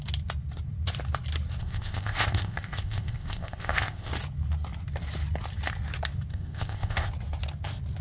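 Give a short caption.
Origami paper crinkling and crackling as fingers press and shape the thick folded layers of a paper model, in irregular crisp clicks and rustles, over a steady low hum.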